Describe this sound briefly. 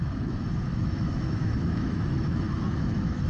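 Wind buffeting the microphone of a moving rider, a steady low rumble mixed with road noise.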